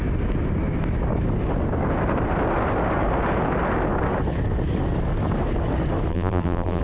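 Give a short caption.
Motorcycle running on the move, its engine rumble mixed with wind rushing over the microphone.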